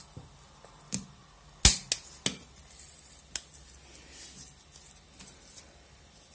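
Scissors snipping through thick, woody azalea branches: a few sharp clicks, the loudest about one and a half seconds in, then a couple of faint ones near the end.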